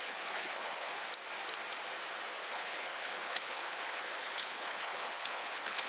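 Scattered light metallic clicks and taps of a hand wrench working the cam chain tensioner bolts on a KTM four-stroke engine, at irregular intervals over a steady hiss.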